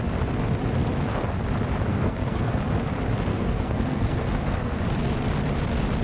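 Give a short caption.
Multirotor drone's motors and propellers humming steadily, with wind rushing over the onboard camera's microphone.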